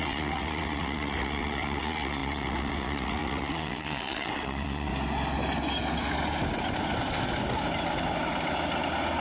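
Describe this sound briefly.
Heavy diesel engines of earthmoving machinery running loud and steady under work.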